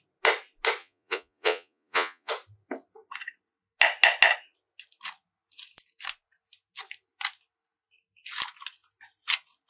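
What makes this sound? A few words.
tapping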